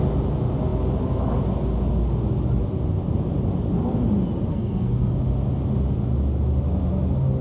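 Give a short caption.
Dwarf race cars' motorcycle engines running on a dirt oval: a steady engine rumble.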